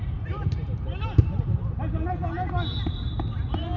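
Football players shouting across an artificial-turf pitch, with a ball struck hard about one and a half seconds in. Near the end a steady high whistle sounds for about a second.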